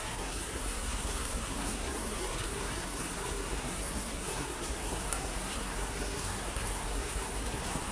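Aquarium air bubbles rising in streams and bubbling at the water surface, a steady watery patter with faint scattered pops. A constant low hum runs underneath.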